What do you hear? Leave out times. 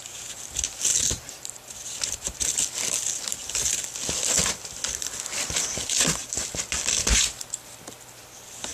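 A puppy tearing and chewing cardboard and paper with her teeth.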